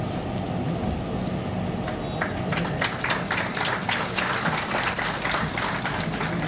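Audience applause: clapping starts about two seconds in and grows dense, over a low steady hum in the hall.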